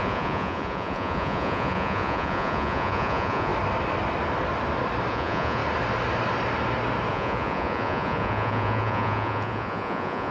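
Jet engines of taxiing airliners at low thrust, heard across the airfield: a steady rush of engine noise with a low hum that grows stronger toward the end.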